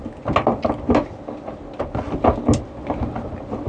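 Irregular light clicks and knocks of mounting bolts and hardware being handled and worked by hand into the threads of a Power-Pole pump, with one sharper knock near the middle.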